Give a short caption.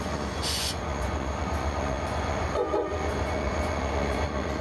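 Freight train rolling slowly past at close range.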